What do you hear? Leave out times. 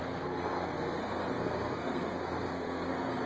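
Steady rushing noise with a faint low hum running through it.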